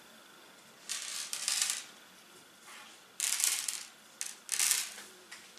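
Dried peas scattered by hand onto a wooden tabletop, rattling and skittering across the wood in a few short bursts with a single click between them.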